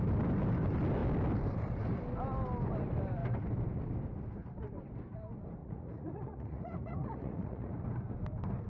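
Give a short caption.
Steel roller coaster train running flat out, with a loud steady rumble of wheels on track and rushing wind on the onboard camera.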